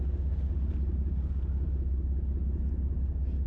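Fishing boat's engine running with a steady low rumble, with wind buffeting the microphone.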